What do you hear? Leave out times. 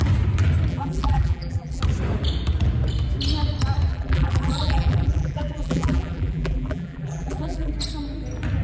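Basketballs being passed, bounced and caught on a hardwood gym floor: an irregular run of sharp smacks and bounces, with voices in the background.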